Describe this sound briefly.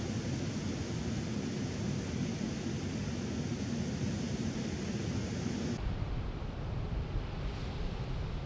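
Ocean surf breaking and washing up onto a pebble beach: a steady rush, with wind buffeting the microphone.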